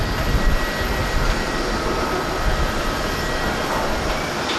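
Boeing 787-8 airliner landing: a steady jet engine rumble with a faint thin whine, loudest in the first second and easing slightly as the main wheels touch down near the end.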